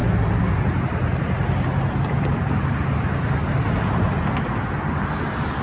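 Road traffic passing: cars and pickup trucks driving by over the crossing, with a low engine hum that fades away about halfway through.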